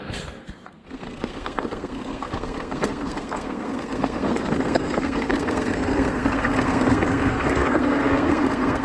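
Mountain bike rolling fast downhill, with tyre noise, small rattles and wind on the camera microphone, growing louder as the speed builds. A steady hum sets in about halfway through.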